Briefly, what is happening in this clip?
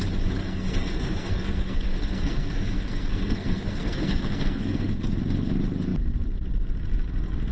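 A two-wheel walking tractor's single-cylinder diesel engine running steadily while pulling a trailer loaded with sacks of rice.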